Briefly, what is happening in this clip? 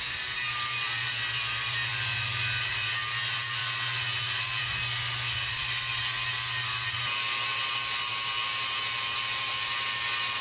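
Angle grinder with a thin cut-off wheel cutting through a forge-welded stainless and high-carbon steel billet clamped in a vise.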